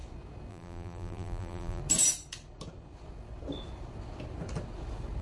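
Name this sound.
metal tools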